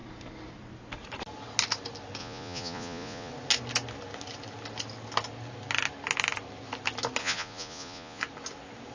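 Light irregular clicks and knocks of a plastic Penny skateboard being picked up and handled, with its wheels and trucks knocking.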